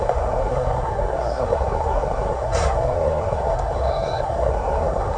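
Steady static hiss with a constant thin hum, the noise of an analog FPV video receiver's audio channel.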